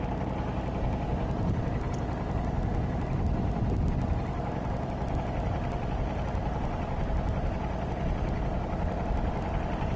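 A boat's engine running steadily, a low even drone.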